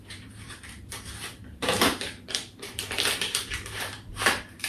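A small packet of parts being handled and opened, rustling and crinkling in short irregular bursts from about two seconds in.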